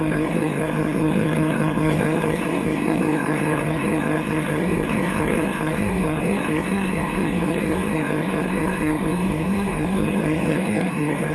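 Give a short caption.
Track-equipped ATV engine running steadily under way.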